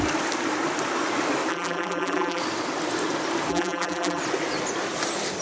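Small woodland stream flowing steadily, a constant rush of water over a shallow bed.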